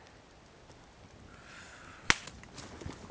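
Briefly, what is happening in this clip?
Scattered light clicks and snaps.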